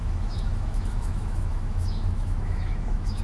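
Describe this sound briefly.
Steady low rumble of wind and road noise in an open-top convertible cruising slowly, with faint short bird chirps and a brief trill above it.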